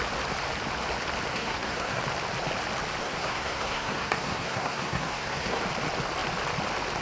Śródmieście Północne, Warszawa - Fontanna Teatr Lalka
Fontanna Teatr Lalka w Pałac Kultury i Nauki, Warszawa